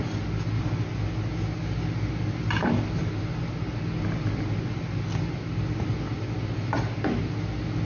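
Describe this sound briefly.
A kitchen knife cutting through a large green brinjal on a wooden chopping board, with a few short knocks as the blade meets the board.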